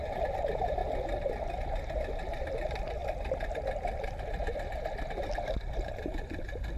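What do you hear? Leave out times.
Muffled underwater sound of water rushing around a boat hull, with a steady drone under it, heard through a submerged camera housing.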